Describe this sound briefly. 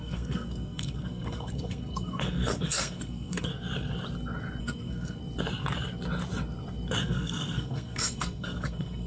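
Close-up chewing of a person eating fufu and meat in soup by hand: wet mouth sounds with many short clicks, over a steady low hum.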